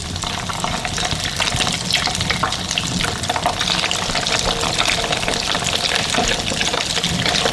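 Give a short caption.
Bread slices topped with an egg-and-fish masala shallow-frying in hot oil in a non-stick pan: a steady, crackling sizzle.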